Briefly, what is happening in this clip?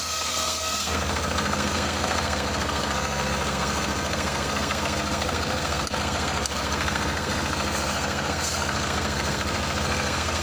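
Stationary single-cylinder diesel engine running steadily, driving a circular saw blade that rips a long wooden plank.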